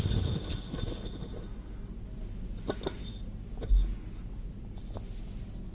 Rolling Globe
globe, house